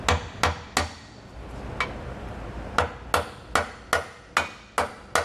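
Hammer tapping a tight-fitting spacer up into a trailer leaf-spring hanger bracket. There are three quick taps, a single light tap, then a steady run of seven taps about two and a half a second.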